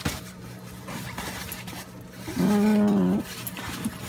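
A dog and a puppy play-wrestling on a bed, with faint rustling and one drawn-out dog vocalization, steady in pitch and lasting under a second, about two and a half seconds in.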